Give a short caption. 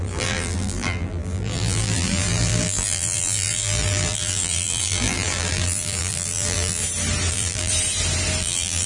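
Abrasive cutoff saw (chop saw) cutting steel square tubing.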